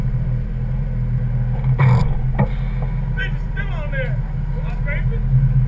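Drift car engine idling steadily, with one sharp knock about two seconds in.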